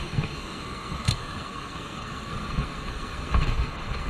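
Steady, muffled hiss of foaming spillway water, with a few light clicks and knocks from handling a rod and spinning reel, more of them near the end.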